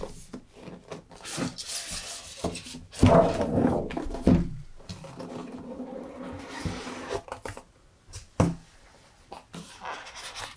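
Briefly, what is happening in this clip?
Perfume boxes being handled.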